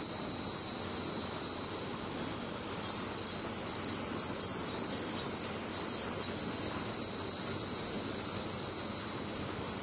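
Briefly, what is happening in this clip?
Steady, loud, high-pitched drone of a summer cicada chorus.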